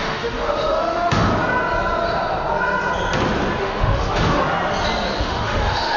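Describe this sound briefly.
Squash rally.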